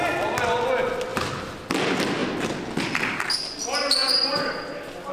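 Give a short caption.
Basketball game in a gymnasium: a ball bouncing on the hardwood court among players' voices calling out, with the hall's echo.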